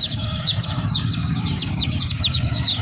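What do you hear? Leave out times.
A crowd of baby chicks peeping constantly, many short, high, downward-sliding cheeps overlapping one another.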